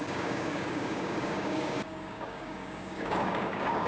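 Hydraulic demolition excavators at work: diesel engines running under the clatter and scrape of concrete rubble and metal being torn down. A louder burst of crashing debris comes about three seconds in.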